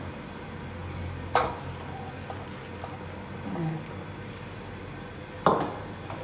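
A pot of soup simmering quietly on the stove while a ladle is dipped in to stir it. There are two light knocks of the ladle against the pot, one about one and a half seconds in and a louder one near the end.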